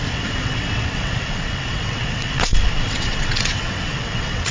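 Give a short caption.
A dry branch snapped by hand.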